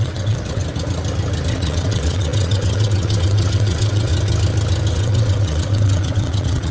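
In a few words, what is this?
car engine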